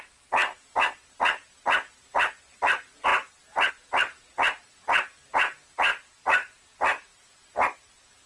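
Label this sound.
meerkat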